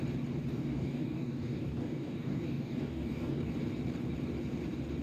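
Pickup truck driving, heard from inside the cab: a steady low drone of engine and road noise with a few held hum tones.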